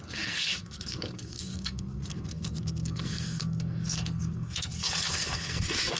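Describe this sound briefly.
Hand work with a tape measure and marker on a roofing membrane: scattered clicks, rustles and scrapes.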